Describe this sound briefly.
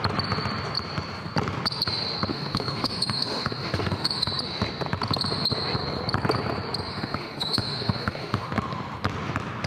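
Basketball dribbled on a hardwood gym floor: a run of bounces.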